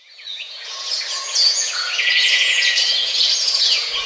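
Birdsong: several birds chirping and trilling at once, with quick rising and falling whistles, fading in over the first second.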